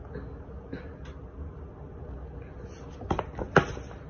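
Paper rustling and a few light taps and clicks as a picture book is handled, the sharpest tap about three and a half seconds in.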